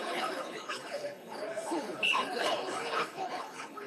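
Crowd of spectators around a hadudu match chattering and calling out, many voices overlapping at once.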